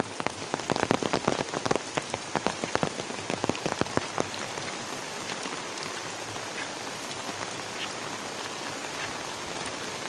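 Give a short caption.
Steady rain falling on leaves and a paved path, an even hiss full of small drop ticks.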